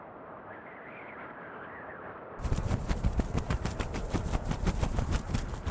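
A rapid run of sharp cracks, roughly ten a second, starts abruptly about two seconds in over a steady rushing noise.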